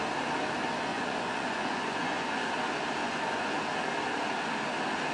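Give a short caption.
Handheld propane torch burning with a steady, even hiss as its flame heats a TIG tungsten electrode to red-hot.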